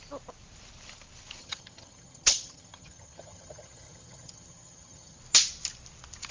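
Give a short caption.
Dry sticks and twigs snapping and crackling as a small wood campfire is laid and catches.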